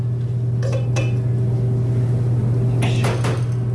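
Knife clinking against a metal baking pan and plate while bars are cut and served: a couple of short metallic clinks about a second in and again near three seconds, over a steady low hum.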